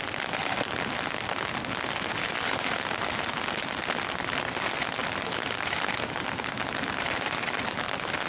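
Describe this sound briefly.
Steady rain falling: a dense, even hiss of drops with many small sharp taps of drops striking wet surfaces.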